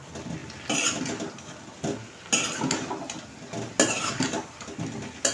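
Metal spatula stirring boiled potato chunks and peas in a metal kadai, scraping against the pan in about four separate strokes, roughly one every second and a half.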